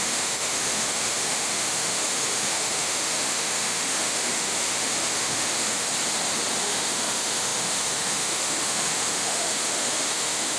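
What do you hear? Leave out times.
Waterfall close up: water pouring and spraying down a mossy rock face and splashing below, a steady, loud, bright hiss.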